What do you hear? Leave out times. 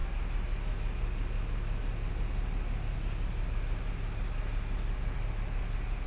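A bus's diesel engine idling steadily, heard from inside the passenger cabin as a constant low rumble.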